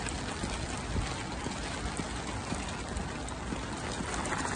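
Steady rain falling on wet paving, an even hiss.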